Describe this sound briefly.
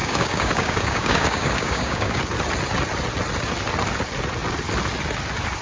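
Steady rushing noise of the Sealdah Duronto Express running at speed.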